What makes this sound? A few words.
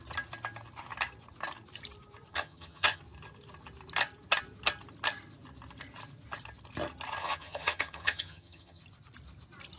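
water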